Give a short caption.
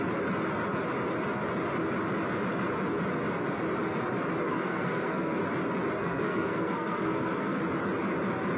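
Steady, continuous street ambience of a roadshow procession: a dense, unbroken wash of vehicle engine noise and crowd din, with no single sound standing out.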